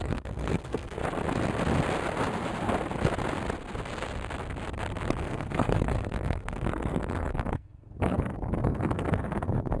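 Wind buffeting the microphone of a moving vehicle: a steady rushing noise with gusty flutter. It drops away for under a second about seven and a half seconds in.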